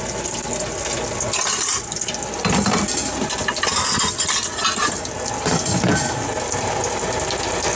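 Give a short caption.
Kitchen tap running hot water into a stainless-steel sink, left on until the water comes out hot.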